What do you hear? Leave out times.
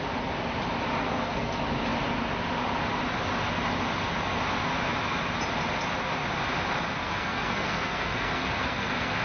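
X10 electric multiple unit running along the line, heard from inside the carriage: a steady rumble of wheels and running gear with an even noise of the train under way.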